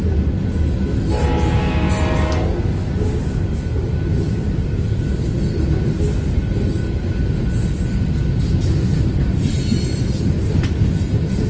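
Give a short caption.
Loaded coal hopper cars rolling past a grade crossing: a steady heavy rumble of steel wheels on rail with clicking over the joints.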